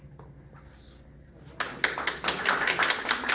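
An audience clapping, breaking out about one and a half seconds in and continuing as dense, quick claps.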